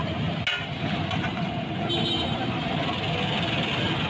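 Steady street din of passing traffic with voices in the background, and one sharp knock a little under a second in.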